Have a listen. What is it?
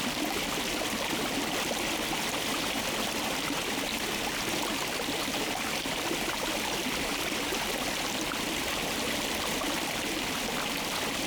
Soundscapes > Nature
Fountain in Ticino - 4 Mics
Recording of a Fountain in Ticino with the Tascam Portacapture x6 and two Audioline CM3 microphones. The four tracks were mixed together in Cubase and slightly edited (EQ).